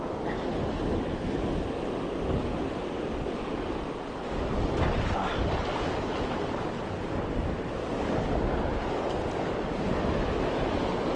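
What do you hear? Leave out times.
Sea surf washing and breaking over shoreline rocks in a steady roar, with wind buffeting the microphone.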